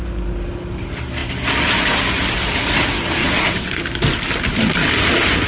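Thick reusable plastic shopping bag rustling and crinkling as it is lifted and pulled open, starting about two seconds in. A single sharp knock comes about four seconds in.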